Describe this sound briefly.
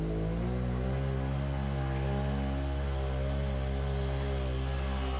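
Mud-racing vehicle's engine revving hard.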